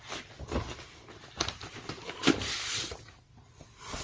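Cardboard gatefold LP jacket being handled and a paper inner sleeve drawn out of it: faint rustling with a few light taps, and a longer scraping rustle about two and a half seconds in.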